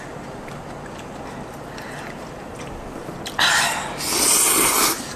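Someone slurps ramyeon noodles from chopsticks: a loud, hissing slurp about three and a half seconds in that lasts about a second and a half.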